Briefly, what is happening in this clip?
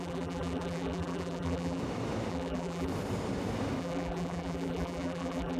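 Seoul subway trains running through a station, with a steady rumble of wheels and traction motors on the rails.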